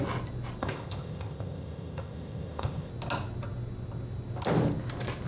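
A few faint clicks and small handling noises as the locking wire terminals are pressed and pulled off the magnetron tube's terminals; the two strongest clicks come in the second half.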